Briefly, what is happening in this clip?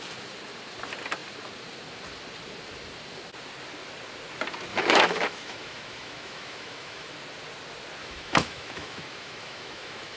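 Steady background hiss of the jungle.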